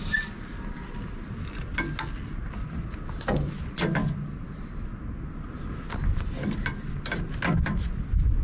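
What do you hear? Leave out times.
Scattered knocks, clicks and light rattles.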